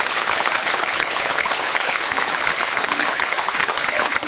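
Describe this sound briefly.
Large audience applauding steadily as a speaker takes the podium.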